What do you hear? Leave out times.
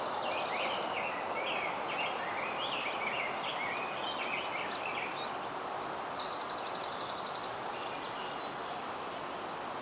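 Several songbirds singing in a morning chorus.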